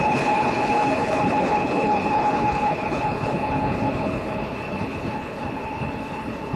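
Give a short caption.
PESA Elf electric multiple unit (class EN96) pulling away.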